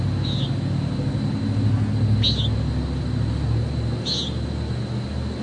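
Nighthawk giving short peent calls, three of them about two seconds apart, over a steady low hum of town traffic, picked up through a parabolic microphone.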